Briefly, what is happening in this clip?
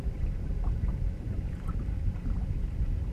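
Steady low rumble of wind and light chop around a fishing boat.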